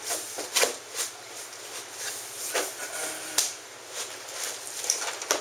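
A long cardboard shipping box being opened by hand: flaps pulled back and rubbed, with scattered scrapes, rustles and light knocks.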